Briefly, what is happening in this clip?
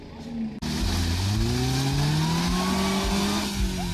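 Suzuki Jimny's engine revving hard while the 4x4 drives through mud, its pitch rising and falling several times.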